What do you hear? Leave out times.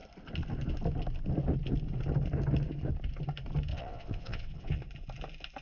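Underwater sound through a camera housing.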